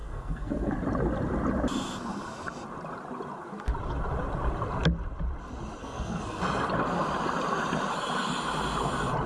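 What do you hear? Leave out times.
Scuba diver breathing through a regulator underwater.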